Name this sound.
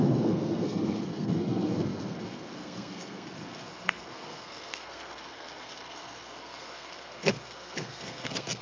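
thunderstorm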